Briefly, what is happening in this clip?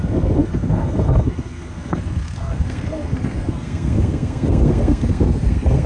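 Strong wind buffeting the phone's microphone, a gusting low rumble that rises and falls irregularly.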